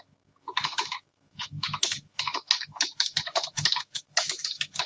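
Typing on a computer keyboard: a quick, uneven run of faint key clicks.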